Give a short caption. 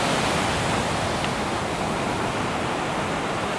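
Ocean surf breaking and washing up a sandy beach: a steady rush of noise that swells louder a few times as bigger waves come in.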